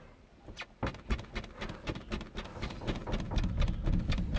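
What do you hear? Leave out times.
Wooden subfloor and joists overhead knocking and clicking rapidly, with low thumps, as a person bounces on the soft floor above.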